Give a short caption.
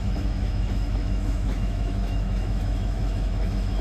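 EMD SD70M diesel-electric locomotive's two-stroke V16 engine running under power as it pulls empty covered hopper cars along at low speed: a deep, steady rumble with a thin high whine that slowly falls in pitch.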